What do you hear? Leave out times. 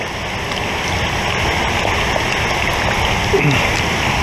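Rain falling on a swimming pool's surface.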